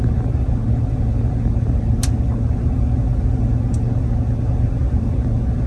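Steady low road and engine rumble inside a moving car's cabin, with two faint sharp ticks about one and a half and three and a half seconds in.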